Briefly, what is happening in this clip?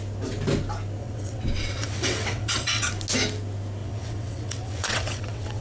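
Felt-tip markers being handled on a table: a series of sharp, separate clicks and clacks as pen barrels and caps knock together.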